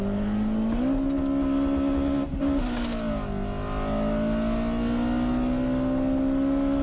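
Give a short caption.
Built Toyota 4A-GE 20-valve 1.6-litre four-cylinder pulling hard at full throttle through the gears, heard from inside the car.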